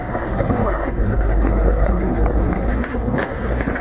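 Skateboard wheels rolling over stone paving slabs, a loud gritty rumble, with a few sharp clacks between about three and four seconds in.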